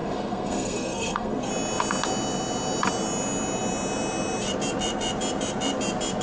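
PalmModem's small speaker playing the phone line's steady dial tone, then a quick run of about a dozen short touch-tone beeps as it dials the number. A few sharp clicks sound near the start.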